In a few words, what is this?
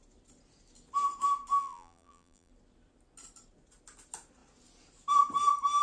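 whistle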